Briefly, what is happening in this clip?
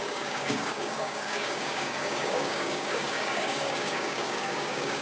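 Bathtub tap running steadily as the tub fills.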